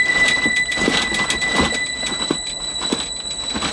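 Garden ambience: scattered short chirps and clicks, about one every half second, over a faint steady high tone.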